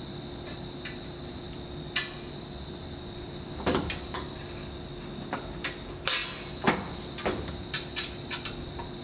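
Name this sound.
chin-up bar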